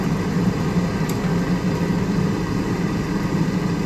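Steady low mechanical hum from a running machine, cutting off abruptly near the end.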